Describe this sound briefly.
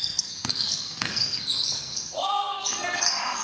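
Basketball game in a gymnasium: players shouting and calling out, with the basketball bouncing on the hardwood floor and a few sharp knocks, all echoing in the large hall.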